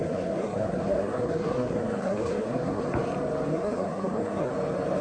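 A washing machine running with a steady hum, with one faint click about three seconds in.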